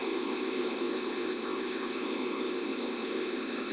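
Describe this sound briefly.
Steady, loud test noise, a hiss like static, played through a car's sound system while it is being tuned. There is almost nothing below the lower midrange.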